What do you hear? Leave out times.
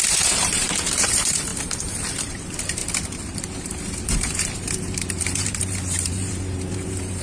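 Dry palm fronds rustling and crackling as they are trodden and handled.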